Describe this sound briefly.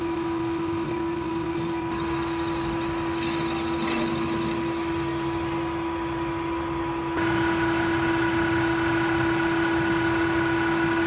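Small metal lathe running with a steady motor hum while turning a metal part with a carbide-insert tool.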